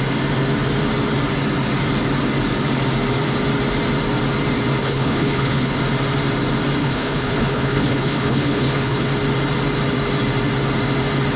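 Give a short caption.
Steady in-flight noise heard inside the cockpit of the camera aircraft: a constant engine drone and airflow, with a fainter hum that wavers a little in pitch.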